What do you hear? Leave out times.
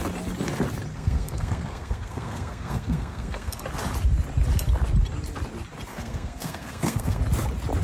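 Footsteps of a file of soldiers in boots walking past on a sandy dirt trail: irregular crunching steps with knocks from their carried rucksacks and rifles.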